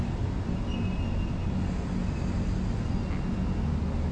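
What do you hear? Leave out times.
Singapore MRT train slowing down.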